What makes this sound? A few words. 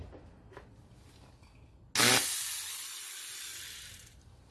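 angle grinder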